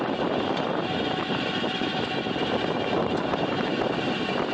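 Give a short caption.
Engine running at a steady speed, a constant loud drone with no change in pitch.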